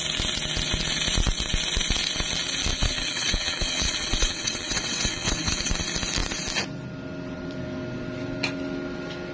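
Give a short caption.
Stick (shielded metal arc) welding arc crackling and hissing steadily as a coated electrode runs a horizontal fillet weld along a steel T-joint.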